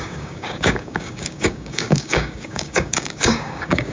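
Thick, glossy glitter slime being pressed by hand into a plastic tub, giving faint, irregular sticky clicks and pops.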